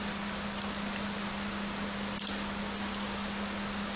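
A few faint, scattered computer clicks as the presentation slide is advanced, over a steady low electrical hum and hiss.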